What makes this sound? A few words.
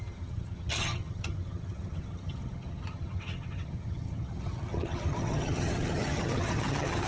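diesel engine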